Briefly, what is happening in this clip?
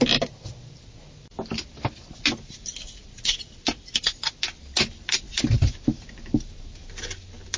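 Hand tool scraping rapidly along a light-wood workpiece in two short bouts, with scattered clicks and knocks as the wooden parts are handled on the bench.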